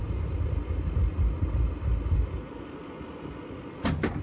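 Ferroli Silent K gas-oil burner running with a steady low hum. About four seconds in comes a sharp double bang as it fires with an explosion: the oil spray from the nozzle is not lighting properly, because air is leaking in through the fuel filter bowl's gasket.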